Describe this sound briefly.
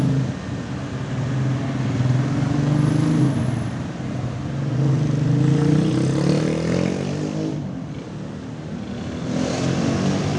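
Road traffic: motorbikes and cars driving past over a steady traffic hum.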